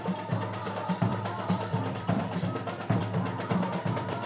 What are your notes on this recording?
Traditional instruments (qraqeb, drums, trumpets), voices. Tech Note : Sony PCM-D100 internal microphones, wide position.